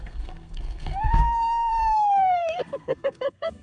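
A woman's long, high-pitched squeal of excitement, held for about a second and a half and falling in pitch at the end, followed by short bursts of laughter.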